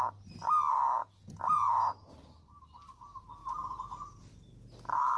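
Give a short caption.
Zebra dove (perkutut) cooing.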